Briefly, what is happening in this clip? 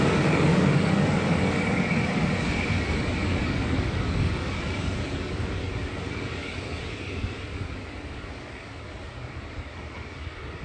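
DB Class 628 diesel multiple unit passing close by: diesel engine running and wheels rolling over the rails.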